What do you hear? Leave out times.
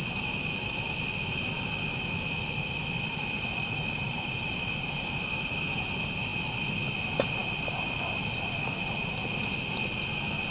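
Insect chorus: several insects trilling steadily at different pitches, one of the higher voices dropping out briefly a few times.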